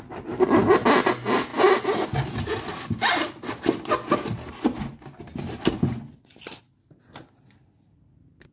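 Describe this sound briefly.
Polystyrene foam (thermocol) being cut and rubbed.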